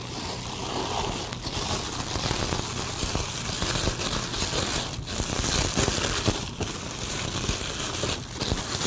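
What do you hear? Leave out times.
Metallic twisted glitz ribbon crinkling as hands push and fluff the loops of a bow: a continuous rustle with a few brief pauses.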